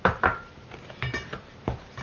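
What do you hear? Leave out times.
Plastic dough scraper knocking and scraping against a stainless steel mixing bowl as flour and water are mixed into dough: a run of irregular clinks and scrapes.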